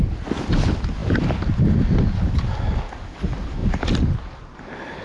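Footsteps on grass and the handling knocks of fly-fishing gear, with wind buffeting the microphone in low gusts. The gusts and knocks die down about four and a half seconds in.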